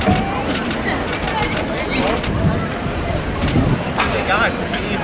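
People talking nearby in short snatches over a steady low rumble, with a few light clicks.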